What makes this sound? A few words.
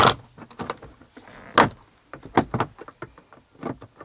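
cordless drill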